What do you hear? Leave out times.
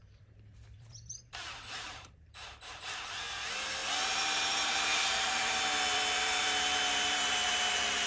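Cordless drill running into a wooden frame post.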